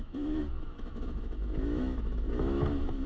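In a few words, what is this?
dirt bike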